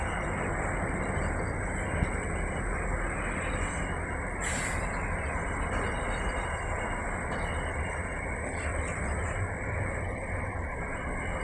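Intermodal container freight train passing, its wagons rolling by with a steady, continuous rail noise. A brief sharper noise rises out of it about four and a half seconds in.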